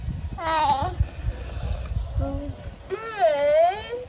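A domestic cat meowing faintly three times, the last call the longest, dipping and then rising in pitch.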